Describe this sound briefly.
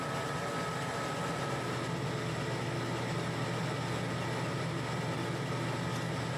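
Power-driven valve guide hone running steadily, sizing a cylinder head's valve guides to fit their valves.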